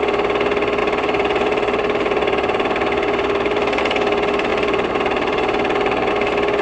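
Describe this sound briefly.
16 mm film projector running: a steady mechanical whir with a constant pitched tone and a fast, even flutter beneath it, unchanging throughout.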